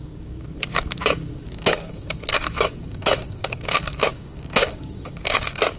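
Nerf N-Strike Elite Disruptor blaster being primed and fired over and over: plastic clacks come in four quick groups, each followed by a single sharp shot, with the clicks starting about half a second in and stopping shortly before the end.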